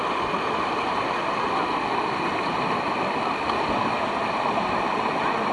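Steady rushing of water spilling over the travertine ledges of a waterfall.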